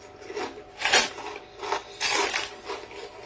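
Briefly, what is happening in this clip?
Crunching of a thin potato crisp being chewed.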